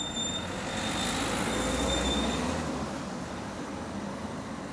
Place du Breuil, Pont-en-Royans, France - Midi à Pont en Royan
center of the village, it is midday the church bell is manifesting itself
Il est midi à Pont en Royan la cloche de l'église se manifeste
7 June